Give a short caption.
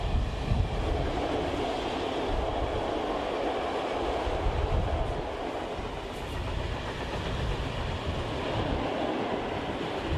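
Freight train of open-top gondola wagons rolling past close by: a steady, loud rumble and rattle of wheels on the rails.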